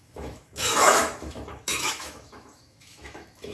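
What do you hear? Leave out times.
Steel spoon scraping and knocking against a metal kadai as a thick potato and tomato gravy is stirred, in a few separate strokes.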